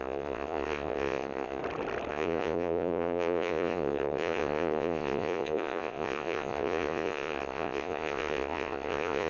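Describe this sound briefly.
Road and wind noise of a bicycle riding along a city street, picked up by a camera mounted on the bike.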